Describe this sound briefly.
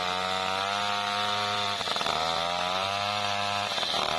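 Maestro mini two-stroke chainsaw ripping lengthwise along a coconut trunk under load.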